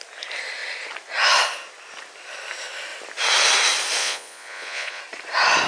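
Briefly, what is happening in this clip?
A walker breathing hard close to the microphone after climbing a lane: four loud breaths with quieter gaps between.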